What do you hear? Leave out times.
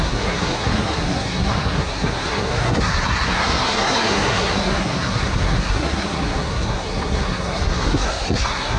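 Sea surf breaking and washing up a sand beach.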